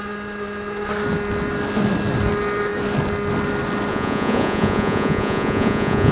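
Bixler 2 RC plane's electric pusher motor and propeller running with a steady whine at high throttle, as heard from the onboard camera. From about a second in, wind rushes over the microphone and grows louder as the plane flies and climbs, with the motor tone continuing underneath.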